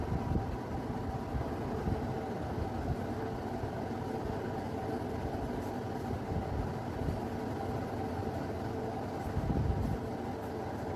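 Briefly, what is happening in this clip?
Steady mechanical hum with a few faint steady tones, broken by a handful of short, dull low knocks.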